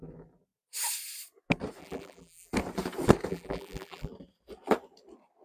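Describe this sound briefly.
Inflated latex balloons squeaking and rubbing against each other and against hands as they are handled and twisted together, in irregular bursts.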